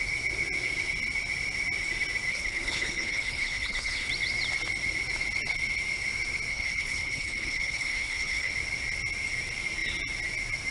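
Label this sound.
insects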